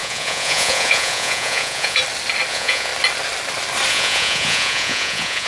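Chopped tomato, onion and serrano chiles sizzling as they hit hot oil in a clay cazuela. A spoon clinks against the bowl several times as the last of the vegetables are scraped in, and the stirring then stirs up the sizzle.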